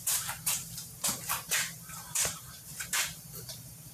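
About seven light, sharp clicks at uneven intervals over a faint steady low hum.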